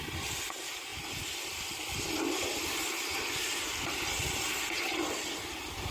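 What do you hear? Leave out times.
Wind buffeting the microphone over a steady rush, with a wooden spoon stirring a simmering pot of zucchini and tomato stew and the occasional sharp crackle from the wood fire beneath it.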